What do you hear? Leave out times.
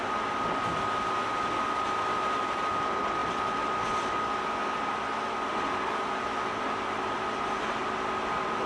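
Interior running noise of a JR 205 series 600 subseries electric train: a steady rumble and hiss with a high whine that sinks very slowly in pitch.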